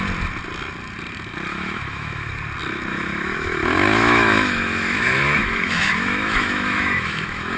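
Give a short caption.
Motocross bike engine heard from the rider's helmet camera, revving up and dropping back over and over as the rider accelerates and shifts around the dirt track.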